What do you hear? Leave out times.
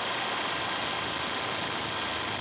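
Helicopter on pontoons spooling up.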